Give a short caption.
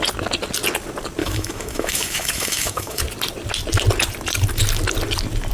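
Close-miked mouth sounds of a person eating luchi (deep-fried puffed flour bread) with curry by hand: irregular wet chewing, biting and crunching, with many sharp clicks.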